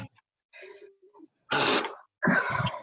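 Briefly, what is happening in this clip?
A man breathing hard in short, gasping puffs, about five in all.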